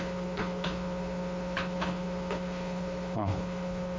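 Steady electrical mains hum from the lecture-hall microphone and PA, with a few faint taps of chalk on a blackboard during the first two seconds.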